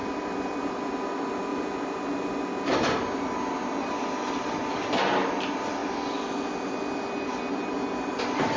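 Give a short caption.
Makplast 350 g hydraulic plastic injection molding machine running.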